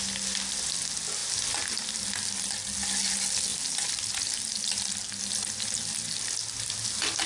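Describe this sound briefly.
Sliced onions with mustard seeds and cumin sizzling steadily in hot oil in a kadhai while being stirred, with a few sharp clicks along the way.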